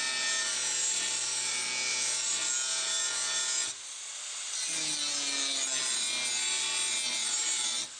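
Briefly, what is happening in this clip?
Angle grinder with a cut-off wheel cutting through a steel circular saw blade.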